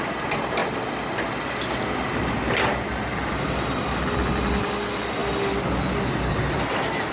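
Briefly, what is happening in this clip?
Crawler excavator's diesel engine running under hydraulic load as it digs and swings.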